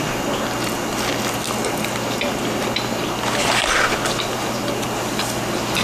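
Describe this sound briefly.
A person quietly biting into and chewing a burger.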